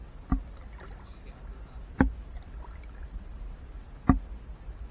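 Three sharp knocks, about two seconds apart, over a faint low rumble.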